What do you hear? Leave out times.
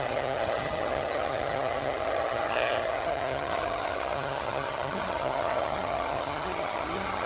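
Steady whine of radio-controlled model machines' electric motors, wavering slightly in pitch over a background hiss.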